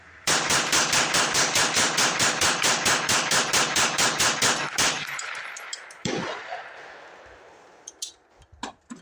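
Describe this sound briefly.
Semi-automatic, striker-fired Suomi build firing strings of single shots in quick succession.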